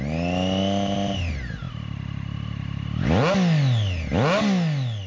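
Motorcycle engine being revved. It rises and holds for about a second, drops back to a steady idle about one and a half seconds in, then is blipped twice, each rev peaking quickly and falling away.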